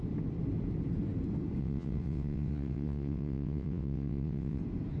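Steady low cabin rumble inside a Boeing 737-800 on descent: jet engine and airflow noise heard through the fuselage, without rises or breaks.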